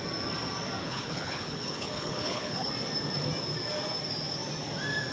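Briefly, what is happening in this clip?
Electric bumper cars running on the ride floor: a steady whine over rolling noise.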